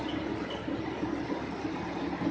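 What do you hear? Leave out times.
GT2-6 wire straightening and cutting machine running with a steady motor hum as wire feeds through its straightening rotor.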